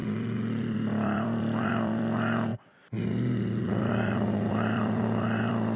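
Throat bass: a low, buzzing drone held from the throat in two long stretches, broken once about two and a half seconds in for a breath. The tone wavers in a regular rhythm.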